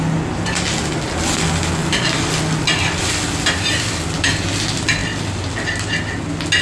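Sliced onions sizzling in a little oil on a hot metal tava, with a metal spatula scraping and clicking against the griddle again and again as they are stirred.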